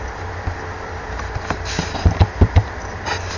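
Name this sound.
keyboard typing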